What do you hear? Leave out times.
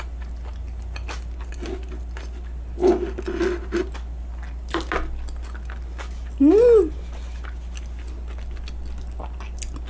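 Close-miked mouth sounds of chewing a mouthful of food, with many small wet clicks and smacks throughout.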